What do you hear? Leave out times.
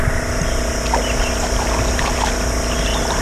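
Shallow creek water trickling and lapping, with scattered small splashes and ticks, over a steady faint high hum.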